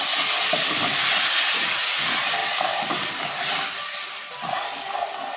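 Diced tomatoes sizzling in hot oil with onion, garlic and paprika, stirred with a spatula that scrapes through the pan. The sizzle fades steadily over the last few seconds.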